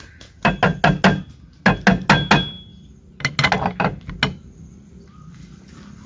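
Metal auger and blade of a hand-cranked meat grinder clinking and knocking as they are handled and set on a ceramic plate: three quick runs of sharp clinks, a few strikes each, some ringing briefly.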